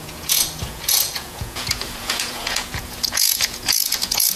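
Socket ratchet clicking in short, irregular bursts as it is swung back and forth, running a thermostat housing bolt in just snug on fresh RTV sealant, not yet torqued.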